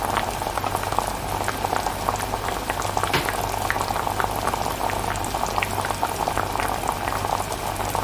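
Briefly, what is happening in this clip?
Pan of chilli bubbling as it simmers: a continuous stream of small pops and crackles, over a steady low hum.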